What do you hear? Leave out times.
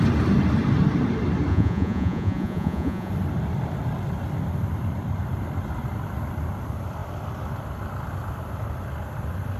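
Passenger train coaches rolling past on the rails as the train pulls out: a steady rumble of wheels on track.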